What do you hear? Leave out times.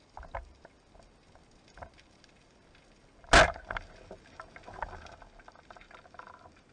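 Wooden speargun fired underwater.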